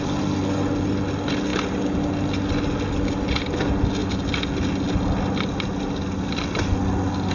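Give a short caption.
Riding noise from a moving bicycle on a concrete street: steady wind and tyre rumble, with light clicks and rattles now and then.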